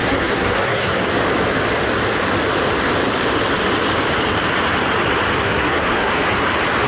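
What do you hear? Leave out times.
River water rushing over rocks in a small cascade: a steady hiss of flowing water that grows gradually louder.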